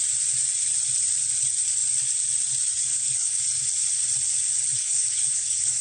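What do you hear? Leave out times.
Mini Rotary Tumbler RT04 running a wet cleaning cycle: brass cartridge cases tumbling in soapy water with citric acid inside the turning plastic drum, a steady even hiss over a low motor hum.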